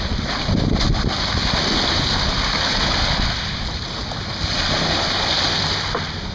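Sea waves washing and breaking along the shore, with wind rumbling on the microphone, strongest about half a second in.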